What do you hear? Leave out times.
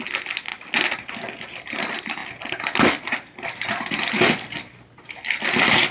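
A small dog ripping and crinkling shiny wrapping paper off a round gift: irregular bursts of paper rustling and tearing, broken by short pauses and a few sharp snaps.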